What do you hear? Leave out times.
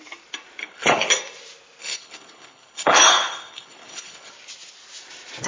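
Steel wrenches clinking against a bicycle wheel's hub and the workbench.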